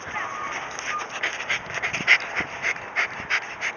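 A Russell Terrier panting hard with its head down an earth hole it is digging, quick breaths about three a second that grow louder from about a second in.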